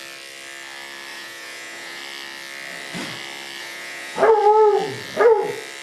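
Andis AGC2 two-speed dog clippers with a 7 blade humming steadily as they are pushed through a badly matted coat. About four and a half seconds in, the Maltipoo lets out two yelps, the first longer and rising then falling, the second short.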